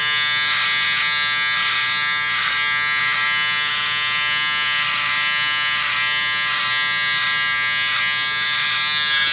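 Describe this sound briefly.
Handheld electric trimmer buzzing steadily as it shaves off a mustache, its tone wavering in a regular rhythm as it is worked over the hair.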